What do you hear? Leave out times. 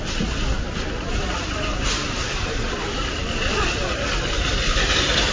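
Outdoor crowd hubbub of many shoppers talking.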